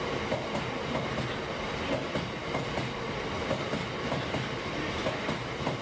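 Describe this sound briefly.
Loaded aggregate box wagons of a heavy freight train rolling past at steady speed, their wheels clattering in a continuous run of clicks over the rail joints.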